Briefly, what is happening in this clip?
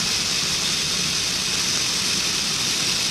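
Woodland Mills manual bandsaw mill running steadily under load, its engine and band blade cutting through a black walnut log, a loud even noise without a break.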